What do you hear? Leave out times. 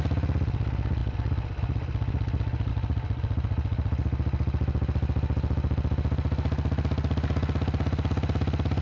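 Vintage single-cylinder motorcycle engine running under way on the road.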